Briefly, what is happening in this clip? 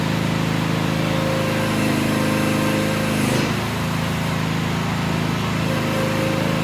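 Visec VC13 mini excavator's 13.5 HP Briggs & Stratton gasoline engine running steadily while the arm and bucket are worked, its note shifting a little now and then.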